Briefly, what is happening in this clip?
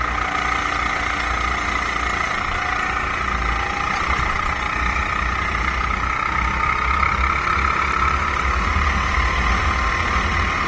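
270cc kart engine running at speed, heard from onboard the kart, its pitch rising and falling gently through the corners, with a strong low rumble underneath.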